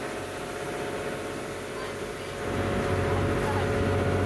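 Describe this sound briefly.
Charter boat's engine running steadily under way, with the wash of its wake.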